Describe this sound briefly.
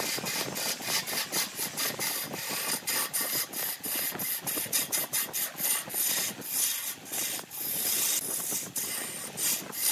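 Turning tool cutting into a spinning block of aged grapefruit wood on a wood lathe.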